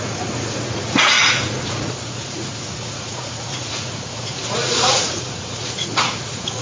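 A ceramic coffee mug set down on a table with one sharp clunk about a second in, then a lighter clink of a fork on a plate near the end, with faint voices in the background.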